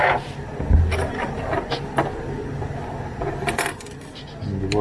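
Small parts and multimeter probe leads handled on a workbench: a short scrape at the start, a dull knock about a second in, then several light clicks.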